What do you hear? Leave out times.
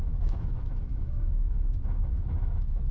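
Cabin ride noise from the back of a 2010 IC FE300 school bus: the MaxxForce DT inline-six diesel's low drone mixed with road rumble, with scattered clicks and rattles in the first part.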